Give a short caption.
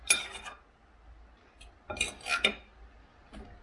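Knife and fork clinking and scraping on a dinner plate.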